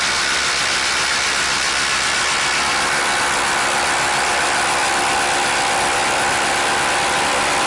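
Two cordless impact drivers, a Cat DX71 18V and a Hercules 20V brushless, hammering together on their top speed while driving 6-inch lag screws into a wooden block. The sound is loud and steady, a continuous rapid impacting with motor whine.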